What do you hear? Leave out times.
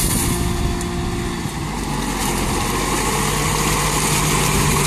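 Kubota MU5501 tractor's four-cylinder diesel engine running under load as it pulls a rotary tiller through deep paddy mud.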